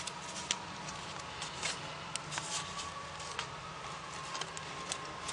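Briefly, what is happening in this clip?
Origami paper rustling and crackling as it is folded and creased by hand: scattered light crinkles and clicks.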